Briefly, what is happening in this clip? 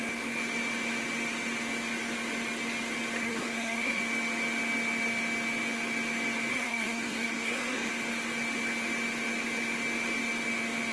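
Electric stand mixer motor running steadily as its beater mixes flour into cake batter, with a steady hum and a higher whine.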